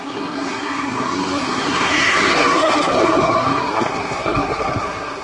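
A motor vehicle passing on the road: its engine sound grows louder to a peak about halfway through, then fades away.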